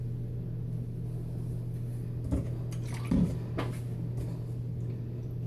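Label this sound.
spray bottle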